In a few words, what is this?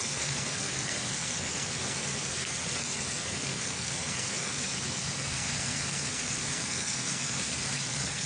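frying fish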